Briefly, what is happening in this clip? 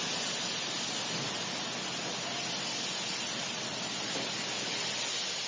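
M-sand (manufactured sand) pouring out of a tipper lorry's raised body past the open tailgate onto a pile.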